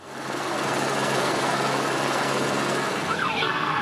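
A loud, steady rushing noise fades in. About three seconds in, a police car siren starts with a few quick rising and falling sweeps, then settles into a fast warble.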